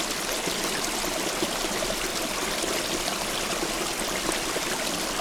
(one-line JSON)
{"title": "Utena, Lithuania, winter stream", "date": "2017-01-17 15:10:00", "description": "there's frozen litttle river, but I've found a place with open streamlet", "latitude": "55.50", "longitude": "25.57", "altitude": "106", "timezone": "GMT+1"}